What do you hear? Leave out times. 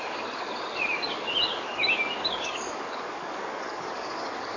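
Steady rush of a nearby mountain stream.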